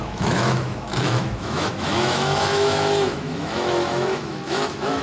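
Monster truck's supercharged V8 revving hard in short bursts, then held high for about a second before the pitch drops back, with more quick revs near the end as the truck spins and launches off a jump.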